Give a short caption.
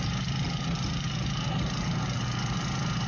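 The small gasoline engine of a portable hydraulic rescue-tool power unit running steadily under load, driving a hydraulic spreader.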